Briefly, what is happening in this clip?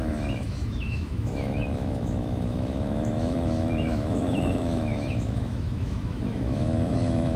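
Virginia opossum growling through an open, tooth-baring mouth in four long wavering bouts with short breaks between, the defensive threat of a trapped opossum. Small birds chirp in the background over a low steady rumble.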